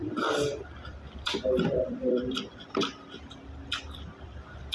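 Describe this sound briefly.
Eating bisukol, freshwater snails in coconut milk, by hand: shells clicking as they are picked up, chewing, and wet sucking slurps as the meat is drawn out of the shells.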